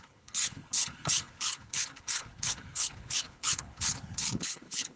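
Hand ratchet wrench clicking in quick, even strokes, about four a second, as a bolt on a car's rear brake caliper is turned.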